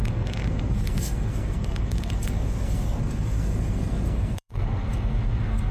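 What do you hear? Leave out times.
Steady low rumble of road and engine noise inside a car travelling on an expressway.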